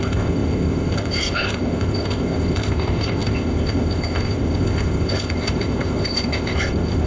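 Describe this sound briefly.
Scattered metallic clicks and clinks of a wrench and steel parts as bolts are fitted on a Caterpillar 3406 engine block's timing plate.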